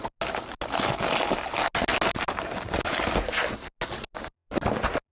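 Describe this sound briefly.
Plastic shrink wrap on a sealed trading-card box crinkling and tearing as the box is handled and unwrapped, with irregular crackles and cardboard scrapes, and a few brief moments where the audio drops out.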